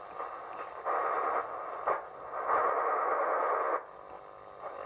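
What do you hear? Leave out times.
Shortwave receiver hiss and static from a WS 38 Mk2 valve army transceiver as its tuning dial is turned.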